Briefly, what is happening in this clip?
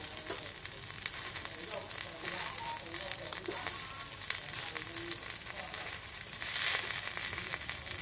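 Slices of pork sizzling on the wire rack of a round tabletop grill, a steady hiss of fat and juices hitting the heat, swelling briefly several times.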